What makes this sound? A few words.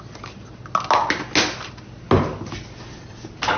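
scissors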